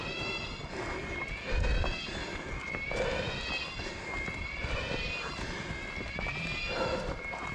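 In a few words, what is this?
animal call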